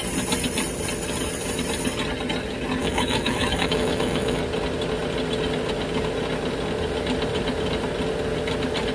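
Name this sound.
metal lathe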